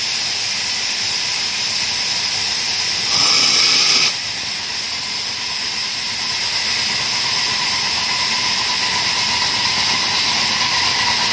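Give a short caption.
Steady hiss of steam from a live-steam ride-on miniature locomotive.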